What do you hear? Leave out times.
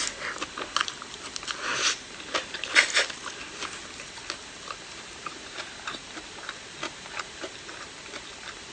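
Close-up mouth sounds of a person biting into and chewing a sesame-seed-bun burger: many small, quick wet clicks and smacks.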